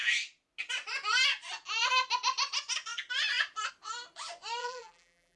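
Baby laughter: a short burst, then a long run of quick laughing pulses that space out and stop about four and a half seconds in.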